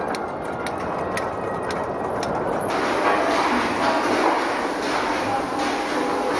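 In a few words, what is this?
egg processing machine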